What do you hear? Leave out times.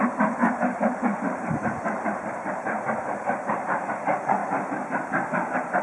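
Steam locomotive working a passenger train.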